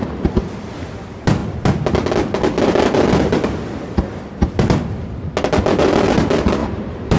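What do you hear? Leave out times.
Aerial fireworks display.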